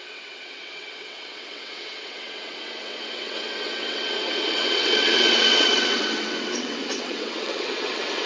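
ČD class 651 RegioPanter electric multiple unit drawing into the halt to stop, growing louder as it nears and passes close by, with steady high-pitched whines over the running noise of the wheels on the rails.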